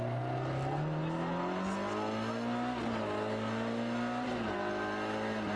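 Rally car engine heard from inside the cabin, accelerating hard: the revs climb, dip briefly at a gear change about three seconds in, climb again and drop at another change near the end.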